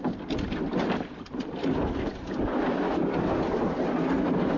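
Wind buffeting the microphone over water running through rocky shallows. There are a few light knocks in the first two seconds, then a steady rush of water and wind.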